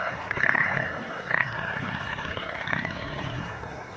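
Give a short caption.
Engine of a heavily loaded chiva bus running under load on a muddy road.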